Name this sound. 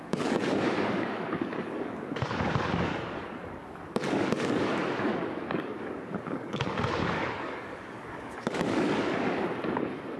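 fireworks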